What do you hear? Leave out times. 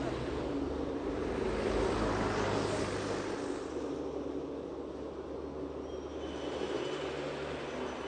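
Street traffic: a steady low engine hum.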